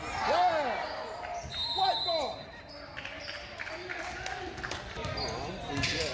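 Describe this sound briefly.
A basketball bouncing on a hardwood gym floor during live play, amid many short high sneaker squeaks and indistinct shouting voices.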